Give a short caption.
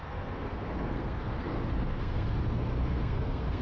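Steady road noise from a moving car.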